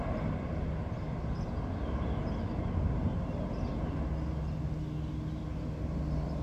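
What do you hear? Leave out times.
Two V-22 Osprey tiltrotor aircraft flying overhead, their rotors making a deep, steady, loud rubbing drone.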